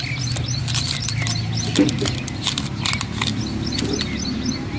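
Crinkling and small clicks of a paper seed packet being unfolded and handled, with a sharper click about two seconds in. Under it run a steady low hum and faint repeated high chirps.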